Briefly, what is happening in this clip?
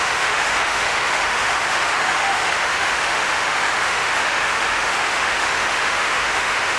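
Large theatre audience applauding, steady clapping that neither builds nor fades.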